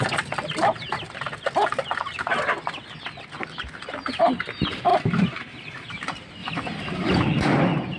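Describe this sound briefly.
A small flock of hens and young chicks at a metal grain feeder: scattered clucks and short high chick peeps.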